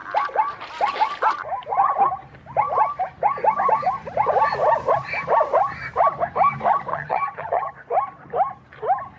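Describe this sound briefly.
Plains zebra barking.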